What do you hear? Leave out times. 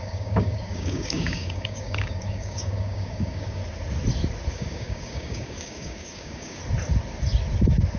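Outdoor food-preparation sounds: peeled onions sloshed and rubbed by hand in a metal bowl of water, with scattered knocks on the wooden table.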